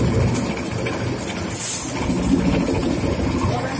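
Stone flour mill (atta chakki) running while grinding grain, a steady mechanical hum. There is a short hiss about two seconds in.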